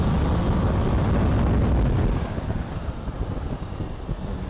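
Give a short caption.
Motorcycle engine accelerating hard.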